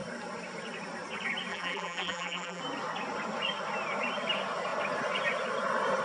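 Steady buzzing of insects, with quick chirping calls between about one and a half and five and a half seconds in; a vehicle engine grows louder near the end.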